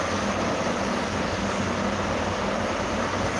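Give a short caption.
Steady background noise: an even hiss with a low hum under it, holding level, with no distinct events.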